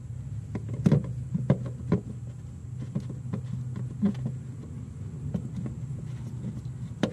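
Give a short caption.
Scattered clicks, knocks and scrapes of a plastic diesel fuel filter housing being threaded back onto its filter head and snugged down, over a steady low hum.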